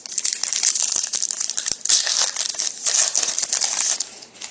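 Foil wrapper of a hockey card pack crinkling and tearing as it is ripped open by hand: a dense run of sharp crackles lasting about four and a half seconds, dying away near the end.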